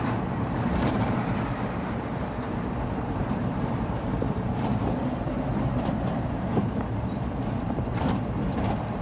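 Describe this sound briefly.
Steady engine and road noise of a moving vehicle, heard from inside its cab on a highway.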